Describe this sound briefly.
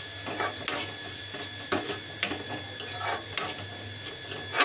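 A metal spoon stirring and scraping chopped onions and green chillies frying in oil in a metal kadai, with rapid, uneven clicks of the spoon against the pan over a steady sizzle.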